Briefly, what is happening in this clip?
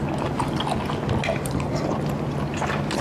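Close-up chewing and biting of steamed squid, which the eaters call chewy and crunchy: irregular small crisp clicks and crunches, with wet mouth sounds.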